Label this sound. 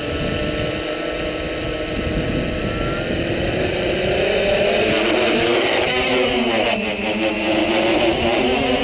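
drone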